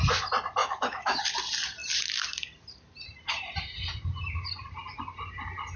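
A golden retriever panting rapidly, about four to five breaths a second, for the first half; from about halfway through, short repeated bird calls take over.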